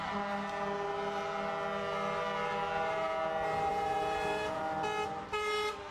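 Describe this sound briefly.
Air horns on passing trucks sounding long and almost without pause, several horns overlapping in chords, over the trucks' engine and road noise.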